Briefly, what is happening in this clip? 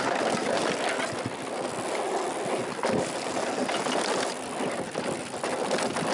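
Mountain bike riding down a dirt trail: tyres crunching over dirt and gravel, with uneven clatter and sharp knocks from the chain and frame over bumps.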